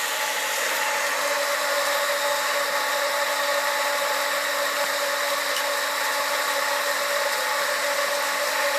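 Submersible drainage pump whirring steadily with a constant hum, pumping rainwater out of a flooded cellar and only just keeping pace with the inflow.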